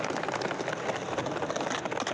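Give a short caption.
Skateboard wheels rolling over stone paving slabs: a steady rough rumble with many small clicks.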